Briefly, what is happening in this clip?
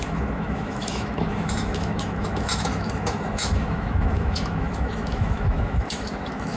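Close-up eating sounds: chewing and lip smacks, with the squelch of rice and curry being squeezed and mixed by hand on steel plates, as scattered small wet clicks throughout.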